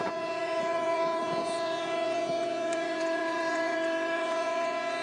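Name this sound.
horn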